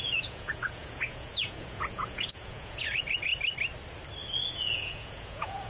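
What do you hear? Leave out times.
Bulbuls chirping and calling in short whistled phrases over a steady high insect drone.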